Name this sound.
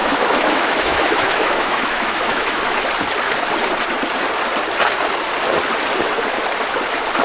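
flowing water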